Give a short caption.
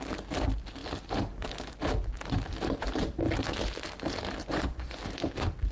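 Glossy slime packed with foam beads and clay charms being pressed and kneaded by hand, giving a rapid run of sticky clicks, pops and crackles.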